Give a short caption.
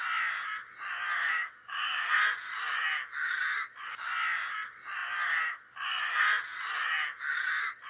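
A flock of crows cawing continuously, many short calls overlapping.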